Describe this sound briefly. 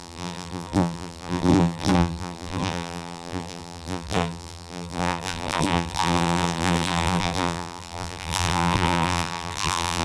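Cable being pulled back through the bare sheet-metal body of a van. Scattered knocks and clicks come first.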